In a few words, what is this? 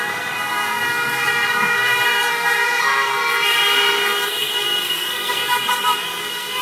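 car horn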